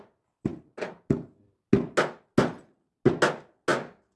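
Repeated hard knocks, about ten in quick uneven succession, sometimes in pairs, each dying away quickly: a hand tool striking something solid.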